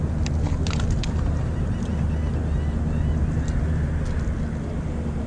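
A steady low rumble throughout, with a few small sharp clicks about a second in and again around four seconds in as a jig hook is worked out of a landed fluke's mouth by hand.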